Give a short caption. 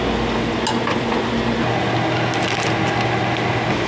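Kitchen appliance sounds.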